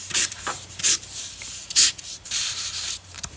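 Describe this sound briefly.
A felt-tip Sharpie marker scratching across paper in short strokes as boxes are drawn around written words.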